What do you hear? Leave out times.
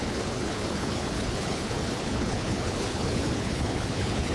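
Steady rush of a waterfall's falling water, even and unbroken.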